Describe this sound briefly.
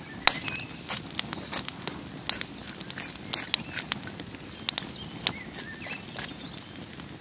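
Pine-wood campfire crackling, with sharp, irregular pops.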